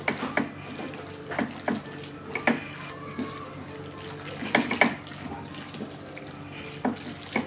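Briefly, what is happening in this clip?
Plastic spatula stirring and tossing spaghetti through sauce in a non-stick frying pan: soft, irregular wet scrapes and taps against the pan, over a steady low hum.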